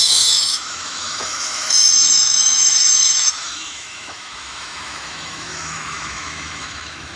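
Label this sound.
spray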